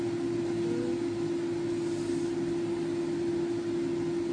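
A steady motor hum with one constant, unchanging tone over an even whooshing noise, the sound of a running fan or kitchen appliance motor.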